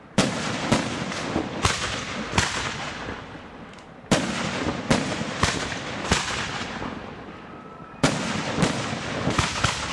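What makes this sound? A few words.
fireworks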